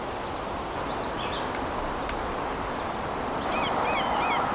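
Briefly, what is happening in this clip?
Wood campfire crackling, with scattered sharp pops over a steady hiss.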